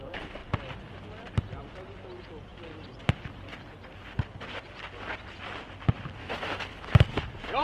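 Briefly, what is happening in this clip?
Futnet rally: a ball kicked back and forth over the net and bouncing on the court, giving sharp, irregular knocks throughout, with players' voices calling in between.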